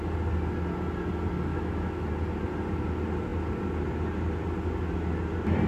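Case IH Quadtrac 620 tractor heard from inside its cab while pulling a drill across the field: a steady engine drone with a low hum. Near the end the sound steps up louder and a higher steady whine joins it.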